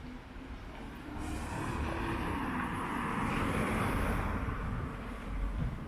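A motor vehicle passing close by: tyre and engine noise swells up from about one and a half seconds in, peaks around the middle and fades away.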